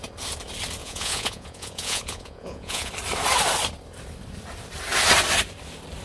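Aluminium foil crinkling and rustling in irregular bursts as a foil-backed sheet of pizza dough is lifted and moved, with more crinkling of a plastic package about five and a half seconds in.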